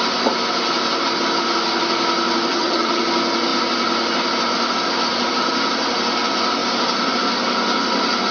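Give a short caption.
Bandsaw running steadily with no load, a constant hum with a few steady tones over a hiss.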